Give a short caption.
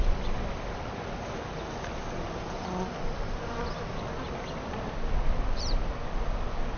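Outdoor summer ambience by a river: insects buzzing.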